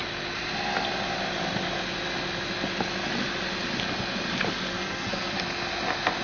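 Diesel locomotive engine running steadily, a constant droning rumble with scattered light clicks and knocks over it.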